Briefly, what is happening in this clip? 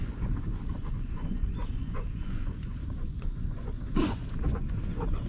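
Bicycle riding along a farm trail, with a steady low rumble of wind and tyres, scattered small clicks, and noises from dogs running alongside.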